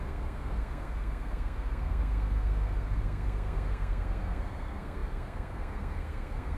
中山區圓山里, Taipei City - in the Park
Birds singing, Traffic Sound, Aircraft flying through